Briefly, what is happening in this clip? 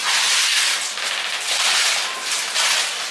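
Rustling and crinkling of a plastic-wrapped parcel being handled and opened to take out a garment, in irregular hissy bursts.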